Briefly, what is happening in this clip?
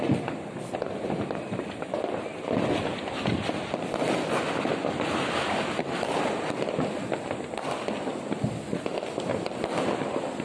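Fireworks and firecrackers going off in large numbers, a dense, unbroken crackle of many pops and bangs.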